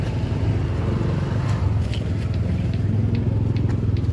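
Motorcycle engine idling steadily, with scattered sharp clicks and knocks of a large knife working through tuna on a wooden chopping block.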